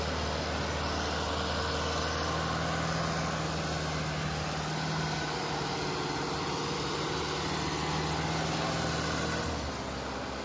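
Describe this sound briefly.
Sonalika DI 750 tractor's diesel engine running steadily while hauling a trailer loaded with sand, its pitch wavering slightly.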